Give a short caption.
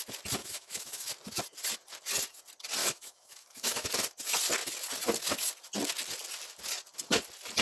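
Cardboard shipping box and packing being handled: flaps pushed open, white foam inserts pulled and scraped out, and plastic wrap crinkling, an uneven run of rustles, tears and knocks with a couple of short pauses.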